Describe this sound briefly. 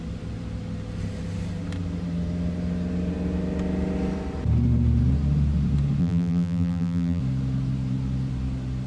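Car engines passing one after another.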